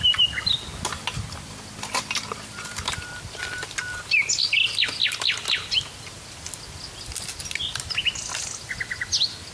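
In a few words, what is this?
bird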